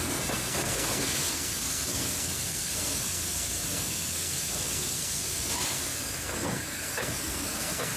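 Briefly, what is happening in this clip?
Thermoforming line running: a loud, steady machine hiss.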